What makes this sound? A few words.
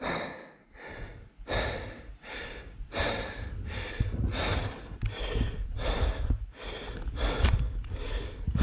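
breathing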